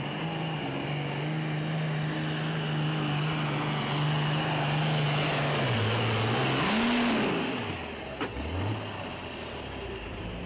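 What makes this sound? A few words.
tractor engine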